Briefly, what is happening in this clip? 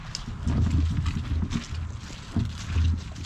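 Footsteps crunching through dry fallen leaves, irregular and uneven, with low thuds from the walker's steps and handling of the head- or body-mounted microphone.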